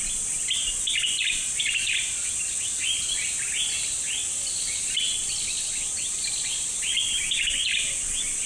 Unnamed Road, Gambia - Mara Kissa dawn
Dawn in Mara Kissa near river, during mango season.
Brikama, West Coast, The Gambia, 20 June 2004